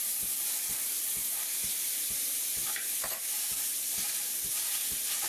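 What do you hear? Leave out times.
Ground beef and onions sizzling in a hot oiled stainless-steel skillet, a steady frying hiss.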